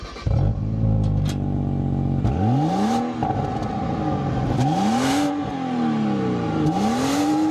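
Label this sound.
car engine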